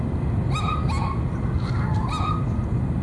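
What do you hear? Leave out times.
Birds calling.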